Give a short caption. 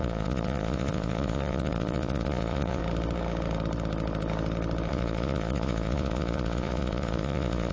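Gas chainsaw running flat out and cutting into a hickory handle blank.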